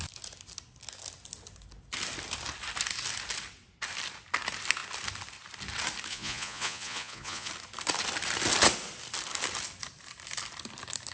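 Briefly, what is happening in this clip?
Baking paper crinkling and tearing in irregular rustles as it is peeled away from the edges and underside of a freshly baked sponge cake sheet.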